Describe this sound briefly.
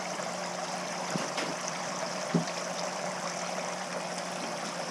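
Water running and trickling steadily in a live-shrimp bait tank, with a low steady hum underneath and a few faint ticks.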